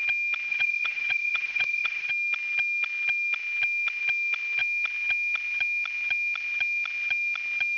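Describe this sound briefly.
NOAA 19 weather satellite's APT image signal, picked up by a software-defined radio and FM-demodulated to audio.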